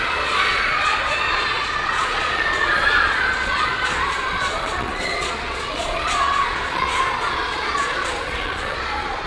paris, rue des vertus, elementary school
a small, old school on midday while a break. kids enjoy their free time on the school's playground
international cityscapes - sociale ambiences and topographic field recordings